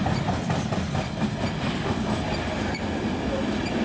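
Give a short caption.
Colas Rail Class 66 diesel freight locomotive, with its EMD two-stroke V12, passing close by and hauling a long train of engineers' wagons. The wagons' wheels clatter over the rail joints. The sound stays loud for most of the time.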